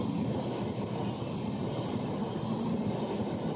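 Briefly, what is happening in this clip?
Passenger train running along the line, heard from inside a carriage: steady, loud wheel-and-rail running noise.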